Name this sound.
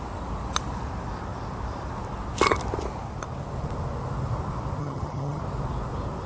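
golf putter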